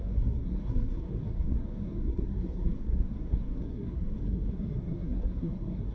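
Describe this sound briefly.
Steady low rumble of a jet airliner heard from inside the cabin as it taxis, engines at low thrust, with a faint high steady whine and a few light clicks.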